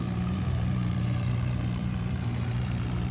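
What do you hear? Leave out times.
Antique tractor engine running hard under full load while pulling a weight-transfer sled, heavy enough to lift the tractor's front wheels.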